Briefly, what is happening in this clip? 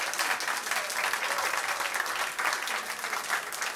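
Audience applauding.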